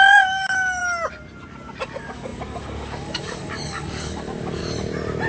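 A rooster crowing once: a long, clear call that holds its pitch and then falls away about a second in, followed by low background noise.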